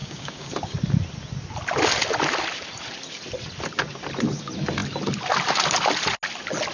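Hooked largemouth bass splashing at the surface as it is reeled in toward the bank, in two bouts of splashing a few seconds apart.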